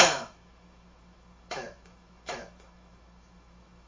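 Drumsticks striking a practice pad in slow, separated strokes: one loud accented stroke about a quarter second in, then two softer taps about a second and a half and two and a half seconds in.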